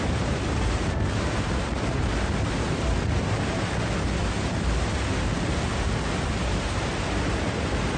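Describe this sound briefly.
Loud, steady wind rushing over the microphone of a moving motor scooter, a hiss that covers everything else.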